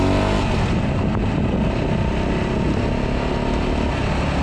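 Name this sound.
motorcycle engine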